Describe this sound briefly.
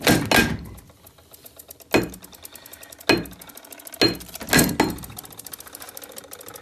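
Homemade magnetic pulse motor running, its makeshift switching contacts chattering in a fast, even clicking as they pulse the electromagnet coils.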